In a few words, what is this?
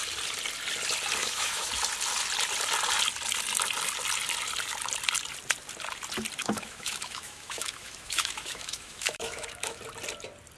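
pouring water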